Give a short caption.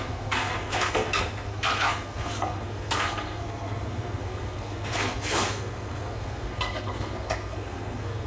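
Stainless steel pans, bowls and plates clanking and clattering as they are handled and set into a dish rack, in quick irregular knocks, over a steady low hum of kitchen machinery.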